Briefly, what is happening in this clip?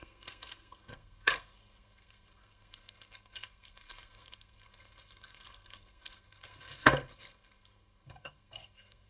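Crinkling and rustling as a new tapered roller headset bearing is handled and unwrapped at the workbench. Three sharp knocks of parts set down come through.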